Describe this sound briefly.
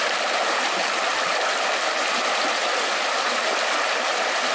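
A river running steadily: a constant, even rush of flowing water.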